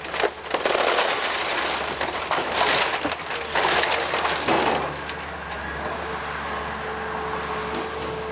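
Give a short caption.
Excavator engine running with a wavering whine while its bucket tears into a wood-frame house's roof.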